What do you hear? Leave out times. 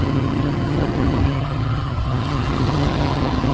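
Low-displacement motorcycle engine running under way, its note rising and falling with the throttle.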